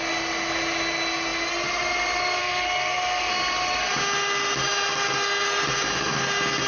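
Handheld electric mixer running steadily, its beaters whipping egg whites and sugar in a glass bowl; its pitch rises a little about four seconds in.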